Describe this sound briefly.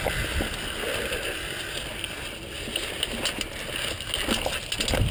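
Mountain bike descending a rocky dirt trail: tyres rolling over dirt and rock steps, with frequent rattles and knocks from the bike, and wind rumbling on the microphone.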